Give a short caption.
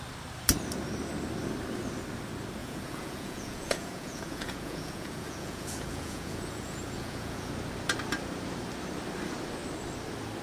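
Light clicks and taps of coffee gear being handled on a table.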